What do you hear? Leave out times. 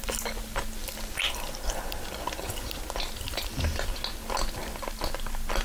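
Close-miked biting and chewing of mini pizza.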